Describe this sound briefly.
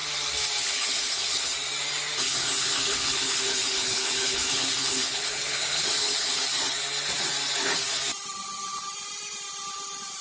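Angle grinder with an abrasive disc grinding rust off an old steel open-end wrench: a loud, harsh grinding over the motor's hum.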